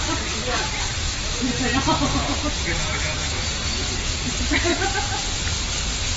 Taoyuan - Grill
Morning, a group of people are barbecue in the park, Sony PCM D50 + Soundman OKM II